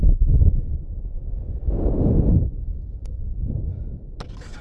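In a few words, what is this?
wind noise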